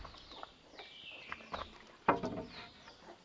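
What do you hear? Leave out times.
Hammer driving nails into wooden slats.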